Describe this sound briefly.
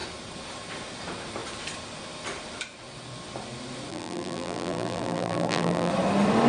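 CNC router spindle spinning up.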